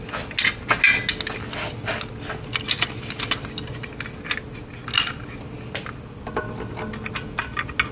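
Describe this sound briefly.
Irregular metal clinks and clicks as a Briggs & Stratton flathead engine's cylinder head, its head bolts loose in their holes, is handled and set down onto the block over a new head gasket.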